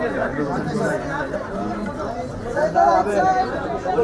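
Several people talking at once: overlapping chatter of voices, no single speaker standing out.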